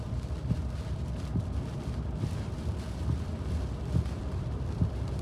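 Car driving on a rain-soaked highway, heard from inside the cabin: steady tyre and road noise mixed with the hiss of rain, with a soft bump a little under once a second.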